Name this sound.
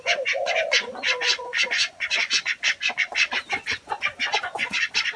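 duck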